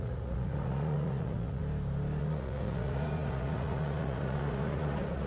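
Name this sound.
UTV engine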